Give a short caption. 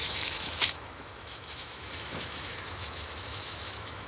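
A thin plastic bag, filled with soil, crinkling as a hand squeezes and wraps it around a tree branch.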